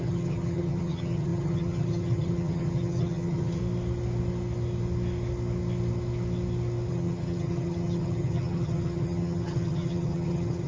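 A steady low hum with constant tones, plus a fainter tone that pulses on and off about once a second; no distinct events.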